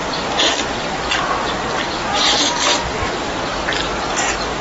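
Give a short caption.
Person slurping spicy mixed noodles (kimchi bibim-guksu) off chopsticks: a few short wet slurps.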